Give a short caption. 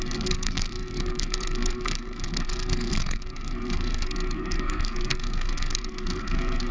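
Wind and road rumble on the microphone of a camera mounted on a moving bicycle, with frequent small knocks and rattles and a steady low hum underneath.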